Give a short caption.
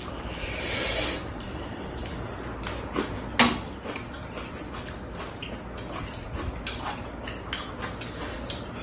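Ramen being eaten: metal chopsticks clicking against the ceramic bowls again and again.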